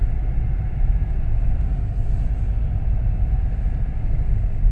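Car being driven in slow traffic, heard from inside the cabin: a steady low rumble of engine and tyre noise.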